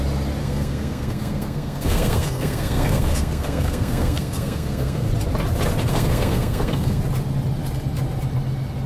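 A motor vehicle's steady low engine drone with road noise, and a louder rush of noise about two seconds in.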